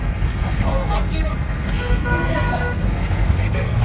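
People talking over a steady low rumble, with a held high tone for about a second in the middle.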